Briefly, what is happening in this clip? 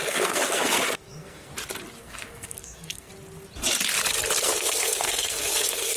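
Wet squelching and splashing as chopped watermelon flesh is squeezed and mashed by hand into pulp in a large steel pot.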